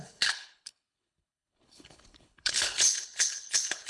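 AR-15-style rifle's action being worked by hand after cleaning and lubrication: a couple of sharp clicks about half a second in, then from about two and a half seconds a rapid series of sharp metallic clacks as the charging handle and bolt carrier are cycled, running smooth.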